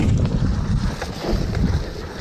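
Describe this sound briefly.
Enduro mountain bike riding downhill on a leaf-covered dirt trail: tyres rolling over dirt and leaves with a low rumble, the bike rattling with many sharp knocks over bumps, and wind on the microphone.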